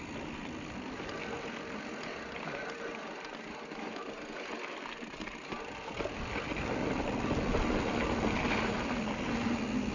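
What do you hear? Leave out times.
Giant Trance E+3 electric mountain bike being ridden along a rough trail: a steady rush of tyre and wind noise with frequent clicks and knocks as the bike rattles over bumps.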